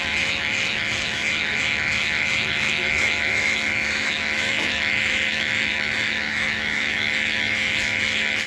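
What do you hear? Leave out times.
Electric hair clippers buzzing steadily as they cut short hair on the back and sides of a head.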